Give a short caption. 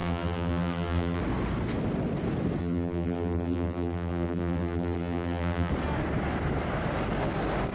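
Highway traffic with heavy diesel cargo trucks passing close by: a steady wash of engine rumble and tyre noise, with the deep engine rumble swelling as trucks go past.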